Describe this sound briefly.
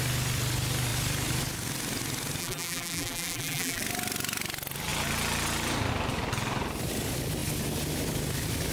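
A river motorboat's engine running steadily, with water rushing past the hull.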